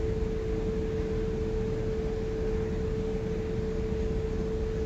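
A single steady pure tone held at one pitch, with a faint even hiss beneath it.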